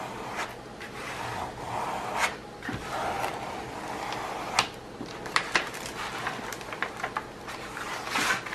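Hands rubbing and pressing across the paper cover sheet of a diamond painting canvas, a steady paper rustle with a few sharp crinkles, working to push air out of deep wrinkles in the glue beneath. Near the end the cover sheet is lifted back.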